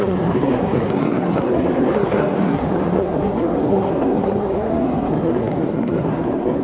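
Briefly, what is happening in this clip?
Diamond DA20 Katana light aircraft's engine and propeller droning steadily in cruise, heard from inside the cockpit.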